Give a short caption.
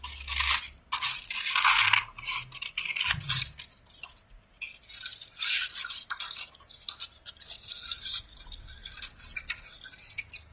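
Scissors snipping through coloured craft paper in a run of short, irregular cuts while a small circle is cut out.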